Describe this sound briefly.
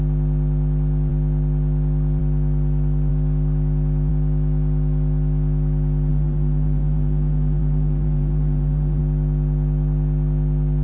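Steady electrical hum: one low tone with a stack of even overtones, unchanging in pitch and level, with no other sound over it.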